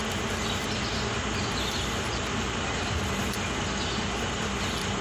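Steady low hum of running machinery under a constant hiss, with a few faint clicks.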